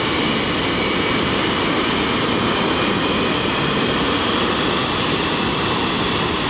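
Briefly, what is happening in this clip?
English Electric Lightning's twin Rolls-Royce Avon turbojets running steadily on the ground, loud.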